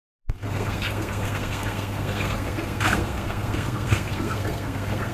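Steady low sound of water trickling in an aquaponic grow bed with a faint hum, starting after a half second of silence, with two brief rustles of plant roots and clay pebbles being handled.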